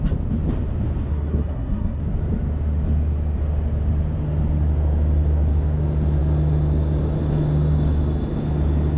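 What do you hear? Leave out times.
Konkan Kanya Express passenger coach heard from its open doorway as it rolls into a station and slows: a steady low rumble with a few sharp wheel clicks.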